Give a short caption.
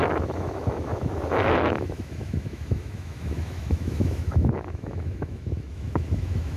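Wind buffeting the microphone over the wash of small surf breaking on a sandy beach.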